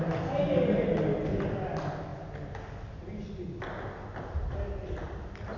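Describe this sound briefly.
Table tennis balls clicking sharply and irregularly against tables and bats.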